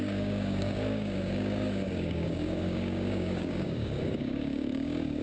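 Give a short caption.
Yamaha Warrior 350 quad's single-cylinder four-stroke engine running hard on a rough dirt trail, its pitch climbing and dropping over and over as the throttle is worked, with several deeper drops and pickups.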